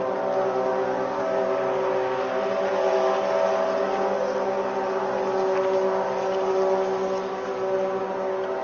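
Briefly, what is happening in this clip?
Several ships' horns sounding at once, their steady held tones overlapping without a break, as a horn salute.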